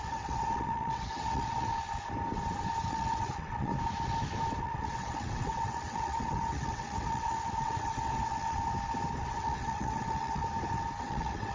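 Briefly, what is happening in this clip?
Wood lathe running steadily, its electric motor giving a constant whine over a low rumble, with sandpaper held against the spinning wooden vase.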